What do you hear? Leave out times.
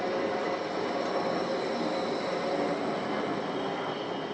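ODEG Stadler KISS double-deck electric multiple unit running past.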